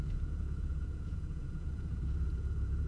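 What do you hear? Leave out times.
Small boat's outboard motor running steadily at low speed, a low rumble with a faint steady whine, heard from the bow of the aluminium boat.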